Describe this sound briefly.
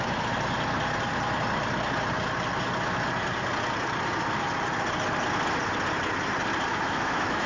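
Semi tractor's diesel engine idling steadily.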